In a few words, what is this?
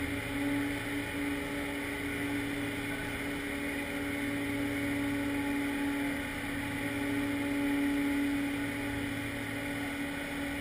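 ice resurfacer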